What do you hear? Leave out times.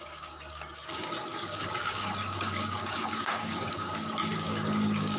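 Serundeng-spiced chicken pieces deep-frying in hot oil over a high flame, a steady sizzle in an aluminium wok.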